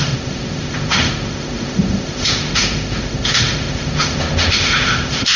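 Plastic egg-tray containers clicking and knocking as they are unclipped and lifted off an egg incubator's turning gearbox: about ten short, sharp clicks at uneven intervals, the loudest near the end.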